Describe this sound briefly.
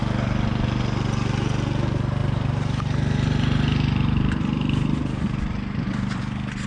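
A small engine running steadily at idle.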